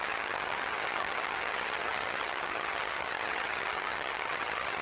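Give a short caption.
Audience applauding steadily.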